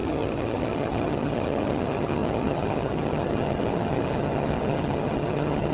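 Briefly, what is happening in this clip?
Steady noise inside a car waiting with its engine running, heard from the cabin.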